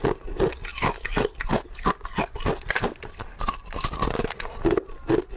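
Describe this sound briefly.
Slabs of hard ice being bitten and chewed close to the microphone: a rapid, continuous run of crisp crunches and cracks.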